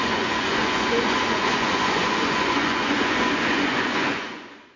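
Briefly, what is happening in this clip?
DB class 232 'Ludmilla' diesel locomotive passing close by with a train of passenger coaches.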